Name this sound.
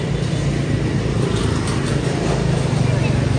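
vehicle engine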